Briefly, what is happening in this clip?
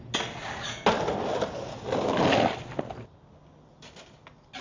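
Raw skateboarding sounds from several street clips: sharp board pops and landings, the board scraping along metal handrails, and wheels rolling on pavement.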